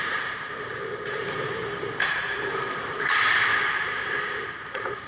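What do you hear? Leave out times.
Ice hockey play in an echoing indoor rink: sharp clacks of sticks on the puck and the puck hitting the boards, several scattered through.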